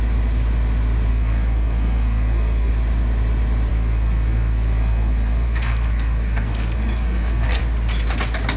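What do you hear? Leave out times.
Hitachi hydraulic excavator's engine running steadily.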